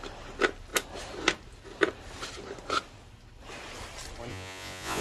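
Mostly quiet, with a few faint, scattered light taps and clicks at the engine's coolant drain plug and plastic catch bucket while the coolant drains.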